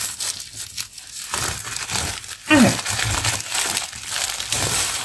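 Packaging crinkling and rustling as a diamond painting kit is unwrapped by hand.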